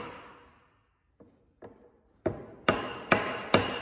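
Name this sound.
hammer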